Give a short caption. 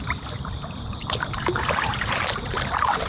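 Double-bladed kayak paddle stroking through calm water, with splashes and drips and many scattered sharp ticks and knocks.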